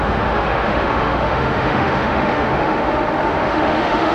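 Railway tie-gang maintenance-of-way machines running along the track, with a steady engine sound and a faint steady whine, growing slowly louder as they approach.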